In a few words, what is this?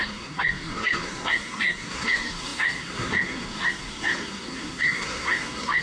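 dog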